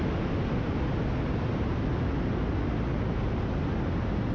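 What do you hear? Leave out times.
Europa light aircraft's engine and the airflow over the airframe, heard as a steady, loud rushing noise as it lands and rolls out on the runway.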